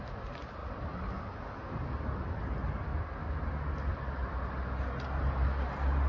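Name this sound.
road traffic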